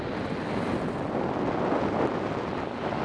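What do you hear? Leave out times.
Wind rushing over the camera microphone during a fast ski descent.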